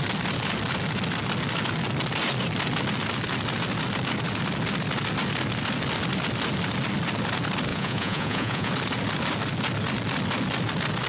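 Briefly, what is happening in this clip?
Supercharged nitro-burning engine of an AA/FA fuel altered drag car running loud and steady at idle, with rapid firing pulses and no revving.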